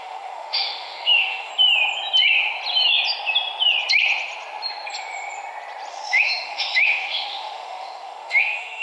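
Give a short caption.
Songbirds in a spring forest chirping: runs of short, sharp chirps that drop in pitch, with brief lulls between runs, over a steady background rush.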